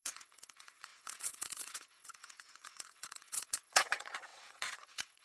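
Light clicks and metal rattles from handling an angle grinder and fitting its wood-carving disc; the grinder's motor is not running.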